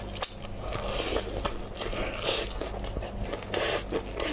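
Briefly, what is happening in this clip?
Close-miked biting and chewing of crispy breaded fried chicken, with irregular crunches of the crust throughout, over a steady low hum.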